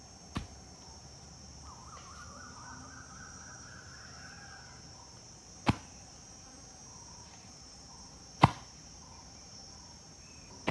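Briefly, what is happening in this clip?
Wooden poles knocking as they are handled and set upright, about a dozen sharp, irregularly spaced knocks, over a steady high drone of forest insects.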